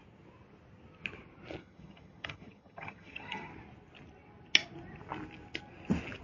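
A person sipping a drink from a glass, with soft mouth and lip sounds and a scattering of small sharp clicks, the sharpest about four and a half seconds in.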